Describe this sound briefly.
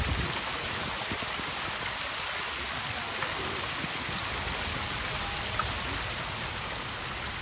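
Fountain water splashing steadily into a stone basin from its jets and spouts, a constant hiss of falling water.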